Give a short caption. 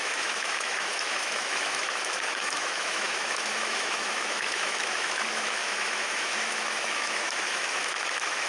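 Steady rain falling, with occasional sharp ticks of single drops landing close by.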